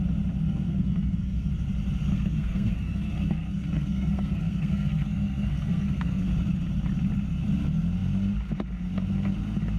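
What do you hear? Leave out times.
Microlight trike's engine and pusher propeller running loud and steady close to the microphone while the trike taxis.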